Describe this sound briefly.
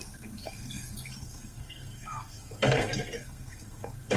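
Luchi deep-frying in hot oil, the oil sizzling and crackling faintly.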